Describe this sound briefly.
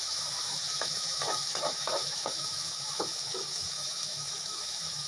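Sardines, tomato and onion sizzling steadily in a wok.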